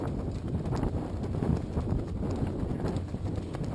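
Wind buffeting the microphone over choppy water, with irregular light knocks and slaps throughout.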